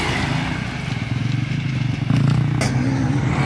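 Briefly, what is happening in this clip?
Dirt bike engines revving hard and dropping back as the bikes ride the track, the pitch rising and falling over and over as the riders open the throttle and change gear.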